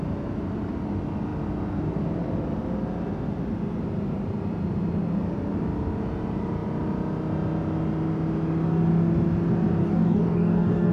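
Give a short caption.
Audi R8's naturally aspirated 5.2-litre V10 heard from inside the cabin, running at low speed in slow traffic with road noise underneath.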